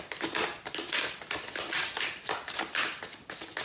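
A deck of tarot cards being shuffled by hand: a run of irregular, quick card slaps and riffles.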